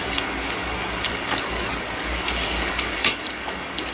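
Forks clicking and tapping against a plate of noodles and sausages while eating, with one sharp clink about three seconds in, over a steady low hum.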